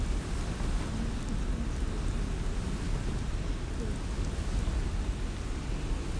Schillig, Wangerland - wind in grass
wind in grass, near the shore
(Sony PCM D50, DPA4060)